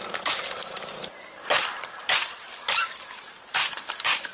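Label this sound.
bamboo chopping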